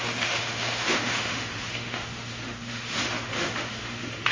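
Rustling and small clicks of stroller fabric and plastic fittings being handled while a cover is fitted and strapped on, with one sharper click near the end, over a low steady hum.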